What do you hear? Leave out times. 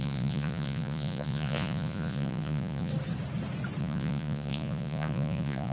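Steady outdoor chorus of insects, an unbroken high-pitched buzz, over a constant low hum.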